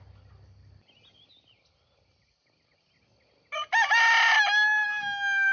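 Rooster crowing loudly once, starting a little past halfway. A short first note is followed by a long held final note that falls slightly and cuts off sharply.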